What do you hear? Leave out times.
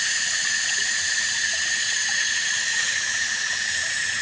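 Shallow stream water trickling over rocks.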